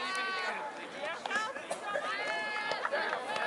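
Spectators shouting and cheering on runners, several loud, high-pitched voices yelling over one another.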